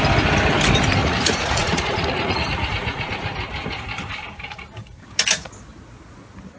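Golf cart running along a paved path, its motor and body making a fast, even chatter that fades away over about five seconds. A sharp click comes about a second in, and a louder double click near the end.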